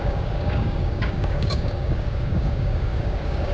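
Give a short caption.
Wind rushing over the microphone during a city bicycle ride, a steady low rumble with traffic running underneath and a few faint ticks.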